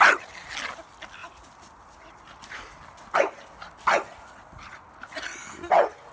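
Dogs barking at each other in rough play: about five short, sharp barks with pauses between them, the loudest near the start and near the end.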